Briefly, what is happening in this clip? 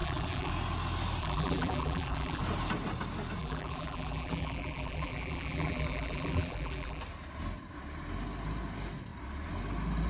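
Iveco Acco side-loader garbage truck's diesel engine running and idling as the truck moves up to the kerb.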